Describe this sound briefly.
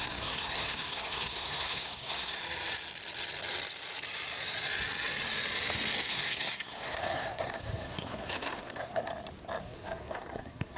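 Wilesco D36 toy steam vehicle running under its own steam, with a fast, steady mechanical clatter and hiss from its small engine and gearing.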